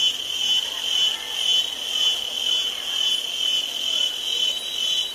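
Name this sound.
insect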